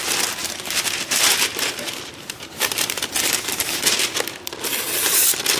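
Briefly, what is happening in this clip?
Greaseproof paper crinkling and rustling in irregular crackles as it is handled over a cast iron Dutch oven and pressed down inside it as a liner.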